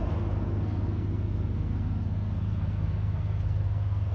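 A steady low droning hum with several pitched layers, engine-like, holding at an even level.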